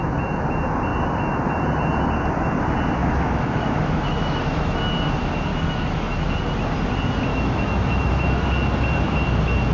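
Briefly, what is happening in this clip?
Level-crossing warning signal sounding rapid, evenly spaced high beeps without a break, over the low rumble of street traffic.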